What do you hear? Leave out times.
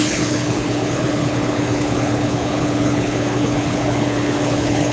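Upholstery extractor's vacuum motor running steadily with a low hum, as its hand wand is worked over a cloth car seat.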